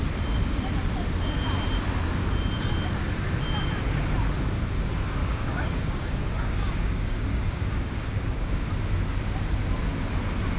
居安公園, Da’an Dist., Taipei City - In the park entrance
End of working hours, Footsteps and Traffic Sound